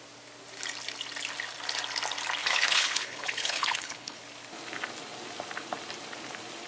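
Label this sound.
pouring liquid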